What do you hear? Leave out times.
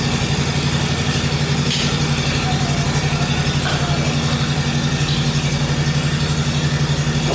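A steady low machine hum.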